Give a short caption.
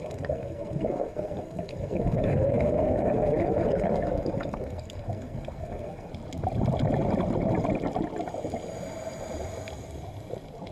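Scuba regulator breathing heard underwater: a hissing inhalation through the regulator.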